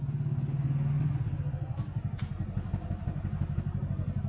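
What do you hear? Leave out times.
Motorcycle engine running steadily under way, heard from the rider's seat.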